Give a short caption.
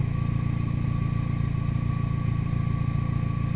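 Toyota MR2 Turbo's 3S-GTE turbocharged four-cylinder idling steadily, picked up close to the tail of the car, with a thin steady whine above the low engine note.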